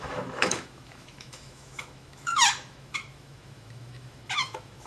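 A few light clicks and taps, with a short squeak falling in pitch about two seconds in and a few smaller squeaks and ticks near the end.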